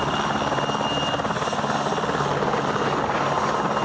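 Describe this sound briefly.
Military helicopter's turbine engines and main rotor running steadily as it taxis along the runway. A steady high turbine whine sits over the rotor noise.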